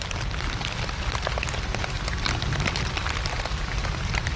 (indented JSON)
{
  "title": "Rain, trains, clangy bells, autumn robin, ravens, stream from the Schöneberger Südgelände nature reserve, Berlin, Germany - Rain on crackly autumn leaves and passing trains",
  "date": "2021-11-27 17:22:00",
  "description": "Schöneberger Südgelände is located on the former Tempelhof railway yard. Since it's closure nature has reclaimed the area. Rusty tracks still run through it and preserved trains and rail infrastructure are part of the now wooded landscape. Because of its industrial past it has a totally unique ecology unlike anywhere else in Berlin (300 moss species are found there). It lies between today's SBahn and the current main line south from the city, so trains at full power, or slowly passing by, are dominant events in the soundscape. These recordings are taken from a 24hr stream set up in late November. This one is at night during light rain. The microphones are hidden under fallen leaves onto which the rain drops. it is windless.",
  "latitude": "52.46",
  "longitude": "13.36",
  "altitude": "45",
  "timezone": "Europe/Berlin"
}